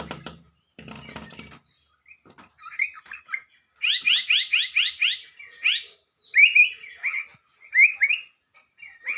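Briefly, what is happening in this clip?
A small bird chirping close by in short calls.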